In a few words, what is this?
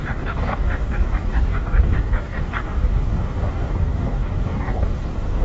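dog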